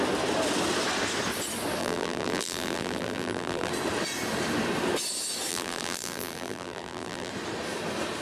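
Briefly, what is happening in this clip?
CSX manifest freight train's covered hoppers and tank cars rolling past close by: a steady loud rumble of steel wheels on rail with clatter over the rail joints, and brief high wheel squeals a few times.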